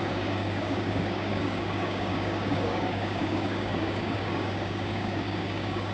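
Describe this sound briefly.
Bosch Serie 4 front-load washing machine running steadily mid-cycle: a constant low hum under an even mechanical noise that does not let up.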